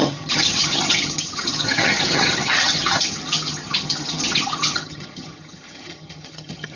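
Shower water spraying into a bathtub, a steady hiss; a little after four and a half seconds in it falls away to a quieter trickle, and the sound cuts off just before the end.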